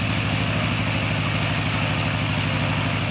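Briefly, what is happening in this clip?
Sparse, quiet clinks of dishes and cutlery.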